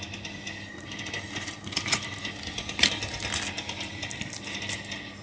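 Cardboard and plastic wrapper being handled, with light crinkling and scattered sharp clicks and taps, the loudest about two and three seconds in.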